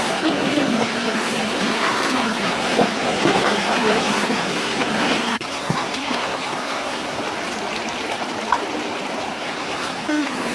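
Shallow rocky stream running steadily over stones, an even rush and trickle of water, with one sharp click about eight and a half seconds in.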